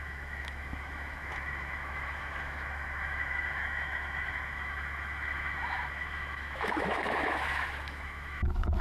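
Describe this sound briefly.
Water splashing and gurgling around an action camera's waterproof housing as it is dipped into a river.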